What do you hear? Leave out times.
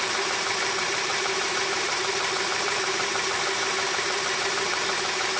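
Volkswagen Tiguan's 2.0-litre petrol four-cylinder engine idling steadily, heard close up beneath the engine near the accessory belt and pulleys.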